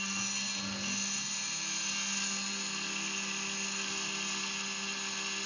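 7073 benchtop CNC milling machine milling aluminium under coolant: the spindle and end mill run with a steady hum and a high-pitched whine.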